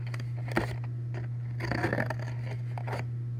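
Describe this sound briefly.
Scissors cutting short slits into the rim of a paper plate: a series of quiet, irregular snips and crunches of the stiff paper.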